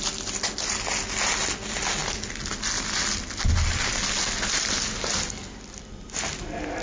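Plastic bubble wrap crinkling and crackling as a kitten plays in it, with a low thump about three and a half seconds in; the crinkling dies down about five and a half seconds in.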